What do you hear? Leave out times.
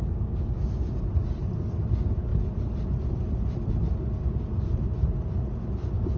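Low road rumble and tyre noise of a Lada Vesta Cross driving over a broken, potholed road, with frequent small knocks and rattles from the bumps.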